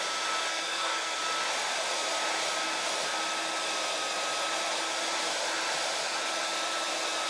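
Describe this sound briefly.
Handheld hair dryer blowing steadily, its motor giving a high, even whine over the rush of air.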